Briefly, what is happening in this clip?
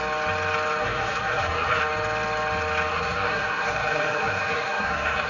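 KitchenAid stand mixer starting up and running steadily on mixing speed, its motor and gearbox giving a steady whine as the dough hook turns through flour and water.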